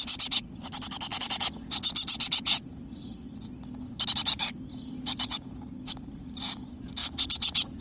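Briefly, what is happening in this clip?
A chickadee scratching and shuffling in its nest material inside a nest box.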